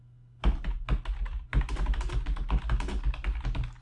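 Typing on a computer keyboard: a quick run of key clicks that starts about half a second in, with a short pause near the middle.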